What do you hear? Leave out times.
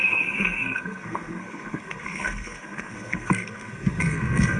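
Scuba regulator breathing heard underwater.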